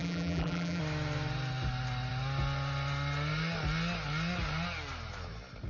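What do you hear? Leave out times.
Chainsaw in a chainsaw mill ripping an oak log lengthwise.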